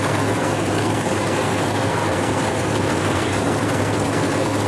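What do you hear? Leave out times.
A pack of IMCA Northern SportMod dirt-track race cars with V8 engines running around the oval together, a steady, continuous engine noise.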